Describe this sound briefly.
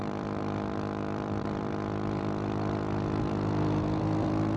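2021 Husqvarna 701 Supermoto's single-cylinder engine, breathing through a Wings aftermarket exhaust, running steadily at road speed.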